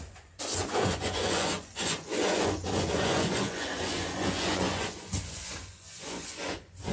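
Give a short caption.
Hand tool shaving along the edge of a wooden boat plank as it is bevelled, a garboard plank for a dory. Stroke follows stroke in a long run, with a few short breaks.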